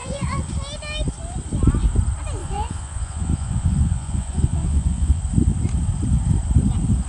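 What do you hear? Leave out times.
Outdoor backyard ambience while children play on a wooden swing set: faint, untranscribed voices and short chirps.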